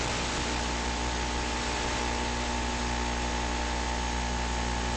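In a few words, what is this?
hum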